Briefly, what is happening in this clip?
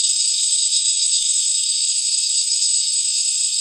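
Chorus of night-singing insects such as crickets.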